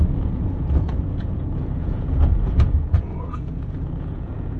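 A car being driven on the road: a steady low rumble, with several short knocks and rattles in the first three seconds or so.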